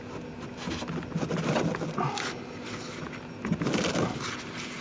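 Gloved hands straining a wrench on a stubborn brake caliper carrier bolt: faint rustling with scattered small metallic clicks and knocks, busiest about four seconds in.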